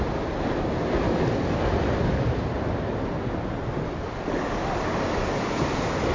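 Heavy surf breaking and washing over shore rocks in a rough sea, with wind buffeting the microphone. The wash grows brighter and hissier a little past halfway as a bigger wave breaks.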